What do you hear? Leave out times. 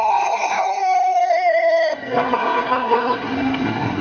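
Siren on the escort vehicles leading a marathon.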